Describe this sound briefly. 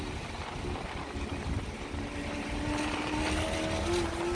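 Supercharged 6.2-litre V8 of a 2018 Chevrolet Camaro ZL1 1LE heard from inside the cabin at track pace. The engine note drops as the car brakes hard from about 140 mph, climbs steadily as it pulls out of a corner.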